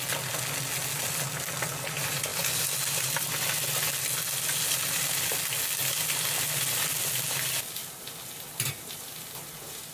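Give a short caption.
Two eggs frying in oil in a white nonstick frying pan, sizzling over a steady low hum.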